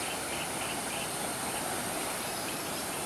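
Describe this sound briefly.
Riverside ambience: a steady wash of running river water under a constant high insect buzz.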